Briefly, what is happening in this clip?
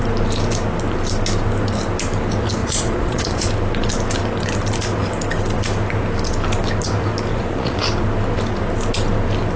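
Close-miked biting and chewing of a chocolate-coated marshmallow gummy bear: irregular sharp clicks and smacks from the mouth.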